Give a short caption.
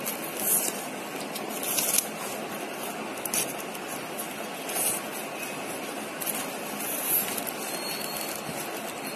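Stiff plastic basket-weaving wire being threaded and pulled through a weave: scattered short rustles and clicks of the strands over a steady hiss.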